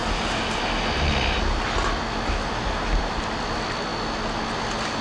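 Steady outdoor background hum with low wind rumble on the microphone, and a few faint rustles and snaps as collard leaves are picked from the stalk.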